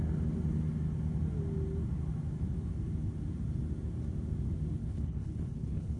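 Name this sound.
RC plane motor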